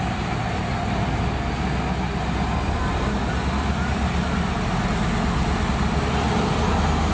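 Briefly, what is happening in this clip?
VR Class Dr13 diesel locomotive running loudly as it passes close by.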